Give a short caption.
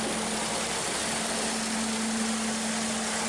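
Backhoe engine running at a steady speed while the machine is driven into position, a loud, even drone with one strong low tone.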